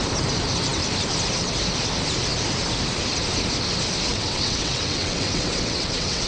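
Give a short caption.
Dense, unbroken chirping of a huge flock of small birds crowding a waterhole to drink, with a steady low rushing noise underneath.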